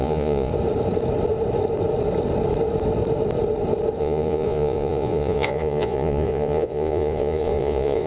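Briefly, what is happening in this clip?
Steady rushing wind and road noise on a handlebar-mounted camera as a road bike rolls along, broken by a handful of short sharp clicks and knocks from the bike and mount over the road surface.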